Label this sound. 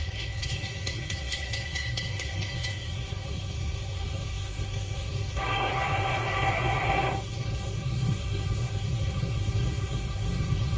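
train horn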